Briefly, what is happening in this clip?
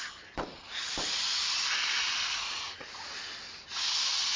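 Air being blown hard into rubber balloons: long breathy hisses, one after another with short pauses between them.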